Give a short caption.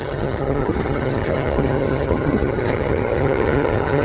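Watco Australia diesel locomotive HL203 chugging along at low speed: a steady engine drone with a low rumble as it moves past and on down the track.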